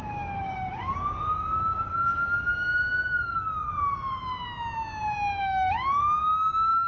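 Ambulance siren in a slow wail: the pitch glides down, jumps quickly back up about a second in, climbs and falls slowly again, and jumps up once more near the end. Steady city traffic noise runs underneath.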